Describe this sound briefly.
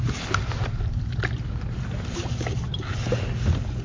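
Bass boat sitting on the water.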